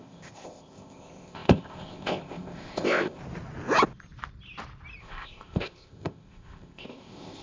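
A zipper on a fabric bag pulled in three quick strokes about two to four seconds in, after a sharp click. A couple of lighter clicks follow near the end.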